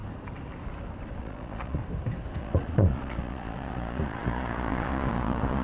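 Wind rushing over an action camera's microphone while riding a mountain bike, with the bike rattling and rumbling over the trail. There are two sharp knocks a little before halfway, and the rushing noise grows louder in the second half.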